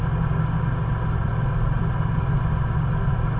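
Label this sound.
car engine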